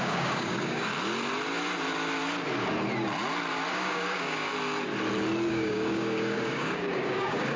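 Monster truck engines racing at full throttle, revving hard, with the engine note climbing and dropping several times as the throttle is opened and closed.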